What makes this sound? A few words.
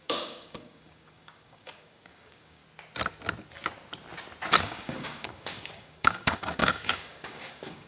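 torque wrench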